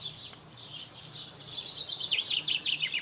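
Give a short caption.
Wild songbird singing.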